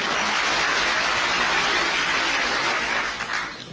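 Audience applauding in a hall, starting suddenly and dying down toward the end.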